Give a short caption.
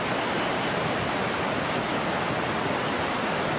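A river in flood rushing by in a steady, loud, dense roar of churning water.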